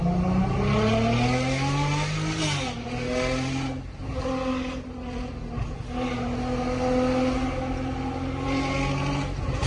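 Range Rover Velar P380's supercharged 3.0-litre V6 through a Fi Exhaust valved cat-back exhaust, heard from inside the cabin while accelerating. The engine note rises in pitch, drops sharply at an upshift about two seconds in, climbs again and holds, then falls away near the end.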